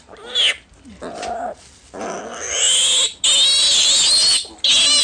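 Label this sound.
pig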